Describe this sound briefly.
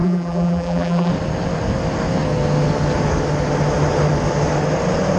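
FPV quadcopter (Armattan Rooster clone) in flight: its brushless motors and 5042 propellers hum.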